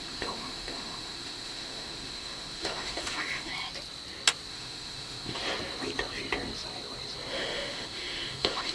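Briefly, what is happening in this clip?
Hushed whispering, too faint to make out, with scattered sharp clicks and rustles, over a steady high-pitched drone.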